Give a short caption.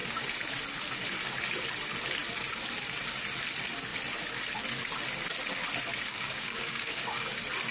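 Steady rush of flowing water.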